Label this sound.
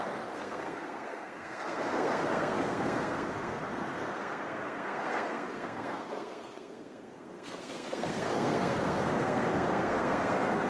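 ocean waves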